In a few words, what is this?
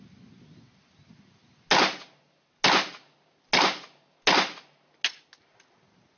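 pistol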